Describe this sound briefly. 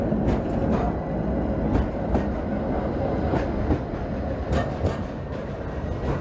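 Electric tram passing close by, its wheels running with a steady rumble and clicking in pairs as they roll over rail joints.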